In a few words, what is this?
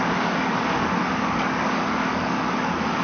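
model train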